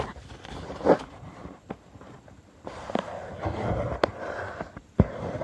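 A sheet of copy paper being folded by hand: rustling and sliding paper as it is folded in half again, with several sharp clicks as the creases are pressed down against the tabletop.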